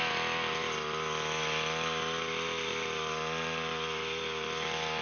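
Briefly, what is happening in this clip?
Backpack brush cutter engine running steadily at cutting speed while clearing grass.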